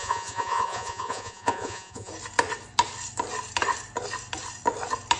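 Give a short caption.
A spatula stirring whole coriander seeds, black peppercorns and cumin as they dry-roast in a nonstick pan.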